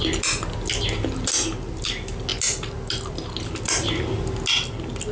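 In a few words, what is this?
finger licking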